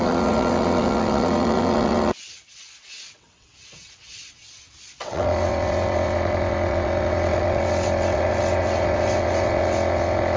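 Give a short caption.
Air compressor running steadily to feed a paint spray gun.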